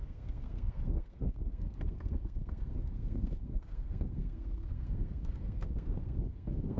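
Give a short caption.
Wind buffeting the microphone of a mountain bike ridden fast over bumpy dirt singletrack, with the bike rattling and knocking over the bumps.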